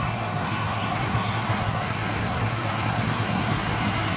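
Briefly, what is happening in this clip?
A tractor's diesel engine running the PTO-driven John Deere 7721 pull-type combine while it threshes. It is a steady mechanical drone that grows louder as the rig comes closer.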